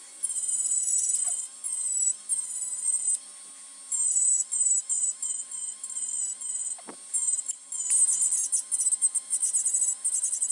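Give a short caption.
High-speed rotary tool with a small cutter bit carving into a wooden goblet stem: a high-pitched whine that comes and goes many times in short stretches as the bit is worked against the wood.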